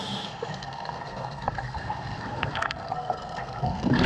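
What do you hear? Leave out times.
Scuba regulator breathing underwater.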